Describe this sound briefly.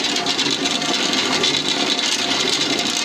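Millstones of a Norse water mill turning and grinding grain: a steady grinding noise with a fast rattle, as the spinning runner stone draws grain from the wooden hopper into its eye.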